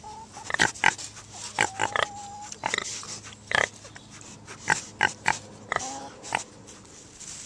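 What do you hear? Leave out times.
Minipigs grunting in short, irregular clusters.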